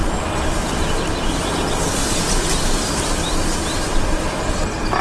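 Outdoor ambience: a steady rushing noise with faint, brief bird chirps now and then, and a couple of light clicks near the end.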